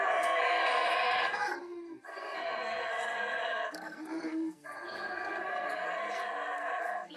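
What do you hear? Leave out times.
Black howler monkeys roaring.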